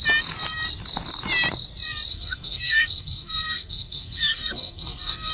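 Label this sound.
frog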